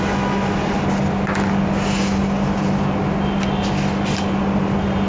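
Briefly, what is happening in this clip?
Steady low hum over a low background rumble, with a few faint clicks.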